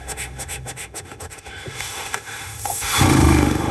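A coin scratching the latex coating off a scratchcard in quick, short strokes, then a louder rushing sound near the end.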